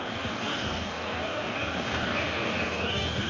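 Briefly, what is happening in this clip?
Stadium crowd of football supporters chanting and singing together, a steady, unbroken noise of many voices.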